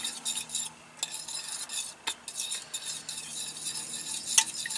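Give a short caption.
Metal spoon stirring melted butter and hot sauce in a small metal pot, scraping and clinking against the sides.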